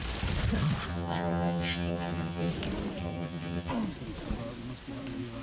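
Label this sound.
balloon burner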